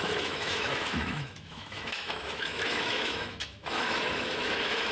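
Workshop tool noise: a steady mechanical rattling hiss in stretches of about a second and a half, broken by short pauses, with a sharp click about two seconds in.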